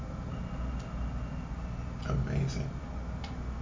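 A steady low hum with two faint clicks, one about a second in and one near the end, and a brief murmur of a man's voice in between.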